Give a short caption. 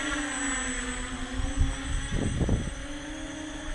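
RC tricopter's three electric motors and propellers buzzing steadily as it lifts off and hovers low over the sand.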